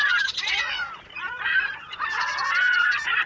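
A flock of birds calling, many calls overlapping at once, thinning briefly about halfway through before filling in again.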